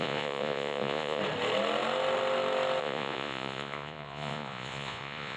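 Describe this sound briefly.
Demolition derby car engines revving and running, several at once, with pitch rising and falling.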